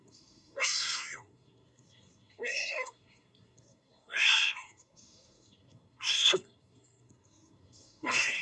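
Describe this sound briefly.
A kitten meowing over and over.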